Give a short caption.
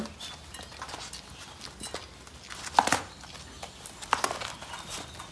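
Sheepadoodle puppies playing and tussling: scattered light taps and scuffles.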